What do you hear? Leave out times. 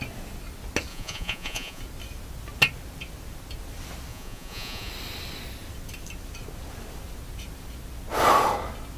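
Someone rummaging through papers, cloth and small objects by hand.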